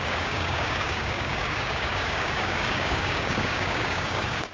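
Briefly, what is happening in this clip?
Steady rain falling on the fabric of a tipi hot tent, heard from inside.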